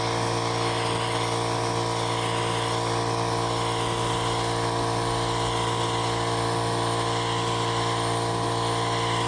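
Small air compressor running steadily, its motor and pump refilling the tank to build pressure back up for a spray-painting gun.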